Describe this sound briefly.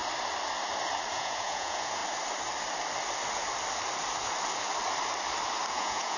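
Floodwater rushing and churning in whitewater rapids.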